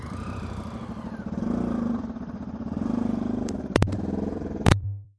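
Motorcycle engine running at low speed, the throttle opened a little twice. Two sharp clicks come near the end, then the sound cuts off suddenly.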